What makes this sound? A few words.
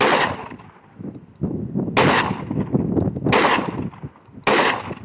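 gunshot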